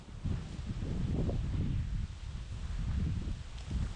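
Wind buffeting the microphone, a loud, uneven low rumble, with dry reeds rustling.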